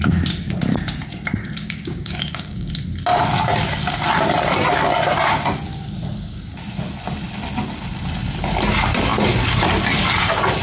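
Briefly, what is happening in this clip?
Ground spices frying in hot oil in a metal kadhai.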